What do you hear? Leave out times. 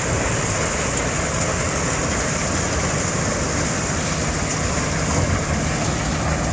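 Claas Crop Tiger 40 combine harvester running under load as it cuts and threshes dry maize.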